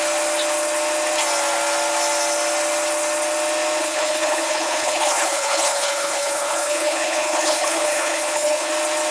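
Tow-behind wood chipper's engine running steadily with a constant hum, its pitch dipping slightly about one and five seconds in.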